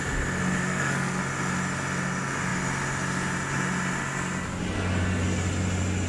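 Fishing boat's engine running steadily under way, with a wash of wind and water noise; the low engine hum grows stronger about five seconds in.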